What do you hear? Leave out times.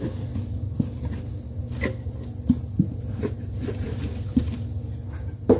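Soapy sponge squeezed and worked by hand: irregular wet squelches and small pops.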